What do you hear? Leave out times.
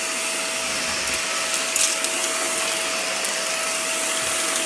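Upright vacuum cleaner running steadily with a constant motor whine as it is pushed over a hard floor, with a few small clicks and knocks along the way.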